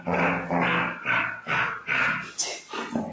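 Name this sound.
dog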